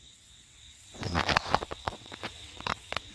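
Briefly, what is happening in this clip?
Steady high-pitched insect chorus, two even trilling tones held without a break.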